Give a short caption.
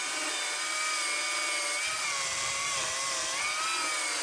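Oregon CS1500 corded electric chainsaw cutting through a log: a steady high motor whine that dips in pitch several times as the chain bogs under load.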